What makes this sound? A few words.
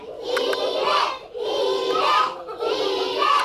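children chanting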